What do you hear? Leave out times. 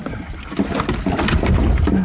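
Water sloshing in a bass boat's livewell as a fish is pulled out by hand, with scattered knocks and clicks.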